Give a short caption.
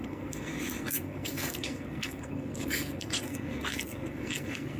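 Close-up chewing and mouth sounds of someone eating rice and pork sisig, many small wet clicks and smacks throughout, over a steady low hum.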